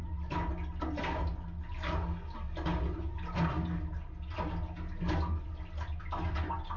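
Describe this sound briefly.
Water sloshing and gurgling inside an aluminium boat hull's anchor well, over the steady low hum of the bilge pump running as it is tested to drain the well.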